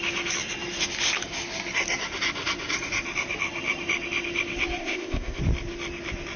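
A young Bullmastiff panting fast and rhythmically, close up to the microphone, about four to five breaths a second. About five and a half seconds in, a low thump.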